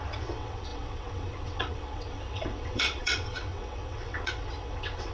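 Fork clinking and scraping against a plate of curry: a few faint ticks, with two sharper clicks about three seconds in.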